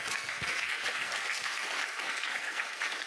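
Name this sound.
applause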